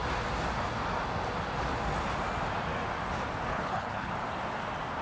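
Steady city background noise: a continuous, even rush with no distinct events.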